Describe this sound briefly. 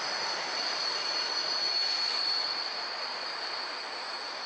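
Container freight train's flat wagons rolling past, a steady rumble that fades as the train draws away.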